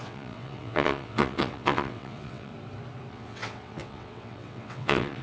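A metal baking tray knocking and clanking against an oven's racks and door as it is put into the oven: a cluster of sharp knocks about a second in, a few lighter ones later, and one more loud knock near the end, over a steady low hum.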